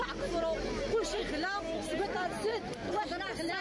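Speech only: a woman talking, with other voices talking over her at the same time.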